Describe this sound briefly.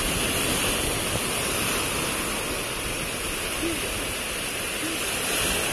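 Sea surf washing onto a beach: a steady rushing that swells a little as waves break.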